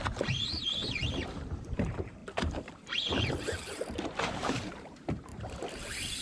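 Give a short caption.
Wind on the microphone and water against the boat's hull. Over them comes a spinning reel in four spells of rising and falling whir, as a fish is played on light jigging tackle with a loose drag.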